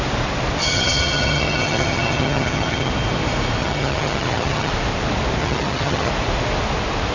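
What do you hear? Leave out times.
Large water wheel of the old saltworks' pump machinery turning, with a steady rushing noise of water and running machinery.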